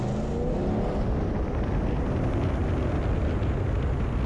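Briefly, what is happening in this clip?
A 1970 Chevrolet Chevelle's engine running hard through an autocross run, its pitch rising and falling as it accelerates and lifts between cones, heard from a hood-mounted camera with heavy wind and road noise.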